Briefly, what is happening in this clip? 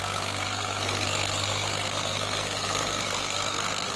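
Ghazi tractor's diesel engine running steadily while it drags a heavily loaded sugarcane trolley, the load heavy enough to lift the tractor's front wheels off the ground.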